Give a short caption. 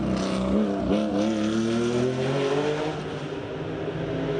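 Air-cooled flat-six of a Porsche 911 Carrera RS racing car accelerating hard uphill. Its note climbs through the revs with short drops at the upshifts.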